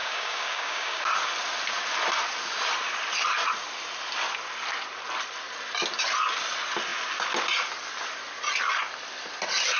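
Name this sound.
frying pan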